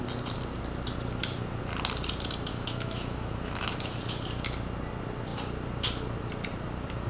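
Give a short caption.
Short, scattered scraping strokes of a blade shaving the wood and charcoal of a pencil by hand.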